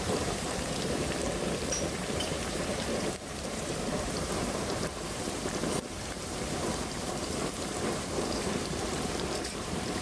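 Batter-coated jackfruit pieces deep-frying in a wok of hot oil, a steady loud sizzle of bubbling oil.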